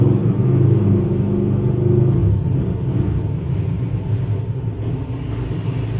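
A low, steady motor hum made of several held tones, rising and falling slightly in level.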